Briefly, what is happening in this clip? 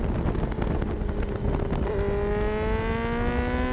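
Suzuki GSX-R750's inline-four engine at full throttle on track: the exhaust note climbs in pitch through the gears, with short breaks at the upshifts, and drops away as the bike slows for corners, over steady wind rush.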